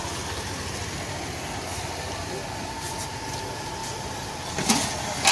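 Street ambience: a steady low traffic rumble, with two short sharp clatters near the end.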